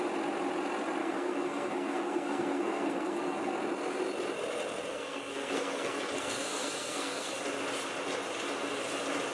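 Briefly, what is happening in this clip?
Metal lathe running steadily while a brazed-tip boring bar cuts the inside of the spinning metal workpiece.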